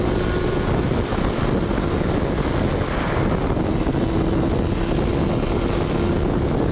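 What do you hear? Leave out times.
BMW S1000RR inline-four engine running steadily at high road speed, under a heavy, even rush of wind noise on the microphone.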